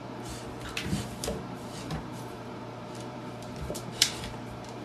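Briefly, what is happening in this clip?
A Rottweiler puppy's claws and paws clicking and scrabbling on the hard surface of an empty acrylic bathtub: irregular sharp taps, some louder than others, over a low steady hum.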